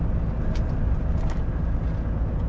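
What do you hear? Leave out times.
Volvo FH truck's diesel engine droning steadily while cruising at about 70 km/h, heard inside the cab together with tyre and road noise.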